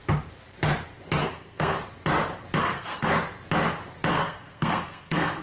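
Small hammer striking the wooden parts of a children's pull-back airplane kit as they are assembled: a steady run of about a dozen sharp taps, about two a second.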